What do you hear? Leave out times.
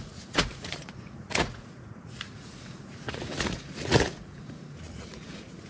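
Gear being handled at a tent entrance: a few sharp knocks and clicks.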